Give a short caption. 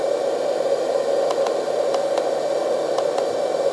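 Hydraulic pump of a LESU 1/14-scale RC CAT 374F excavator running steadily: a constant whirring hiss with a strong mid-pitched hum, with faint light ticks now and then.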